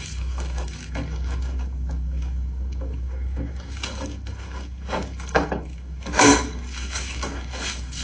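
Hex key and hands at work on the Prusa Core One's steel frame as the display's Allen screws are tightened: scattered light clicks and taps, with one loud sharp knock about six seconds in.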